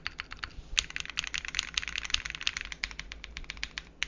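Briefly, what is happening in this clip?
Fast, continuous typing on a Vertex Angle mechanical keyboard: Gateron CJ linear switches under GMK keycaps, with an aluminum plate and a silicone dampening pad, which makes the alpha keys sound muted. The clatter runs in long runs broken by a few brief pauses.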